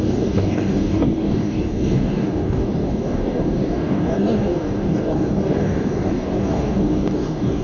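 Steady low rumbling noise with an indistinct murmur of voices under it.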